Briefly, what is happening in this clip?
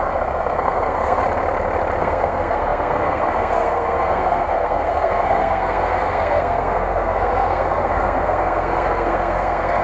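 Engine of a lifted Jeep Cherokee on oversized mud tyres running at low revs as the truck crawls through tall grass, a steady drone with a pulsing low rumble.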